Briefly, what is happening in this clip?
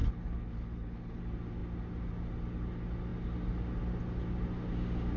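Car engine and tyre noise heard from inside the cabin while driving at a steady speed.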